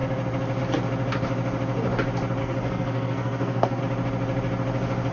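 Steady low electrical hum at one constant pitch, with a few faint, brief clicks or taps.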